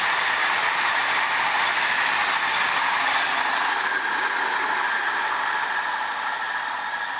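Pendolino (ED250) electric high-speed train passing at speed: a steady rushing of wheels on rail, fading away over the last two seconds as the train recedes.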